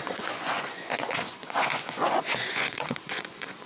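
Scattered clicks, rustles and crackles of handling noise as a handheld camera is moved about. Near the end a person hums a short note.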